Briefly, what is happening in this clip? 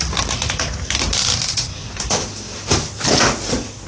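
A glass storm door being handled: a run of sharp clicks and rattles from its latch and frame.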